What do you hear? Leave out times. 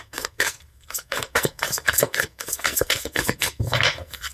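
A deck of oracle cards being shuffled by hand: runs of quick card flicks and slides, in several bursts separated by brief pauses.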